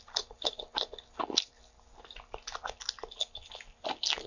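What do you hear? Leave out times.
Close-miked chewing and biting of soft tiger-skin cake: a steady stream of small mouth clicks and smacks.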